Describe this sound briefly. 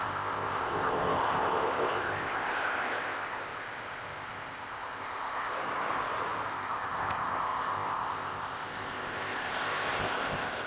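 A passenger train hauled by a GM GT22CW2 diesel locomotive pulls away, with a steady low engine drone and rolling wheel noise on the rails.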